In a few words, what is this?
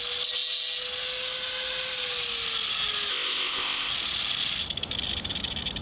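power tool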